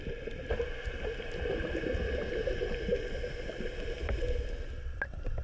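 Muffled underwater sound: a scuba diver's bubbles gurgling over a low rumble, with a steady high whine behind it. Sharp clicks come near the end, and the whine fades as the camera rises to the surface.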